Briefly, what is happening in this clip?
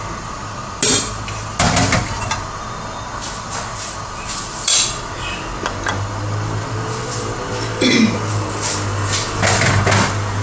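Kitchenware handled on a counter: several separate sharp knocks and clinks, as the oil dispenser bottle is set down and a small container is handled.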